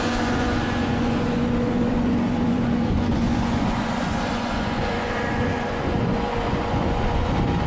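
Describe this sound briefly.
A motor vehicle running steadily: an engine drone under a wash of road or wind noise.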